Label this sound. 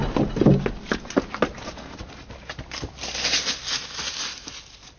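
footsteps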